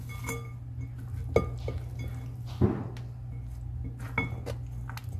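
A spatula stirring chopped vegetables and beans in a ceramic mixing bowl. It makes about five separate clinks and knocks against the bowl, spaced a second or more apart.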